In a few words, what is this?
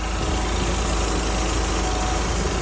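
forklift engine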